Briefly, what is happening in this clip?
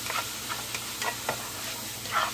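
Steak strips sizzling in hot oil in a frying pan, a steady hiss that slowly grows louder.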